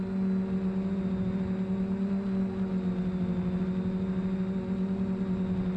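Small multirotor drone's electric motors and propellers humming steadily as it hovers, heard through its onboard camera, one held pitch with a fast flutter in loudness.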